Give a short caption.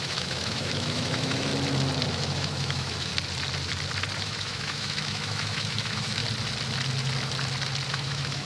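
Steady crackling hiss of outdoor ambience.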